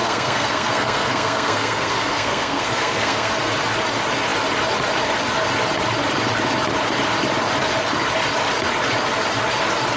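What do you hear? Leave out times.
Steady mechanical hum and hiss, with a few faint clicks.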